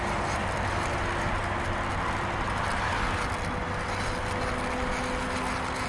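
Plastic toy jeep pushed by hand across a terrazzo floor, its hard plastic wheels rolling with a steady, even grinding noise.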